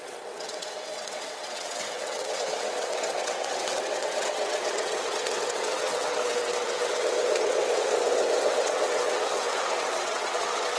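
Lionel Rock Island Rocket model train, led by two E6 diesel units, running on O-gauge Fastrack with a steady mechanical whir and fine clicking from the wheels on the rails. It grows louder as it comes close and is loudest about two-thirds of the way in.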